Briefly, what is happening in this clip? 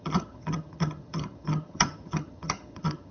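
Metal palette knife scratching into wet, textured oil paint on a small canvas.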